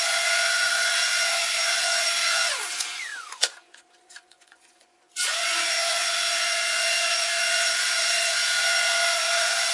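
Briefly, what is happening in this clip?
Festool electric random orbital sander sanding a plywood panel, running with a steady, quiet whine.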